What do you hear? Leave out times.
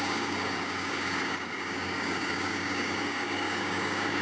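Heavy diesel engine of earthmoving machinery running steadily.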